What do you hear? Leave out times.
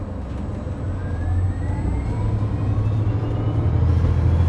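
Inside a moving city bus.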